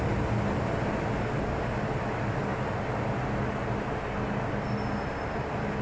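MTR M-train electric multiple unit running into an underground station and slowing: steady rumble of wheels on rail with a low motor hum, heard through the platform screen doors and easing off gradually as the train loses speed.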